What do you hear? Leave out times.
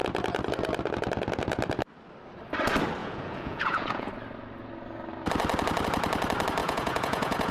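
Rapid fire from the AH-1Z Viper's 20 mm M197 three-barrel rotary cannon, in several long bursts broken by short pauses.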